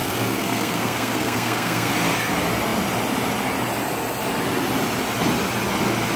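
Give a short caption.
Devpro carpet extractor's cleaning wand drawn across carpet: a steady rushing of strong vacuum suction, with a faint hum underneath.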